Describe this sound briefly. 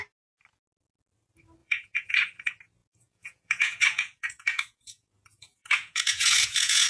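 Plastic toy fruit pieces being handled, with scattered light clicks.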